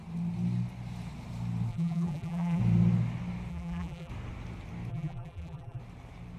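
Small motor scooter's engine passing close by, building to its loudest about two and a half seconds in and then fading as it rides away, over the steady hiss of rain.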